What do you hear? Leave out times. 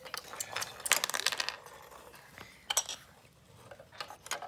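Plastic Duplo toy animals and pieces clicking and knocking against each other and the wooden floor as they are handled and set down.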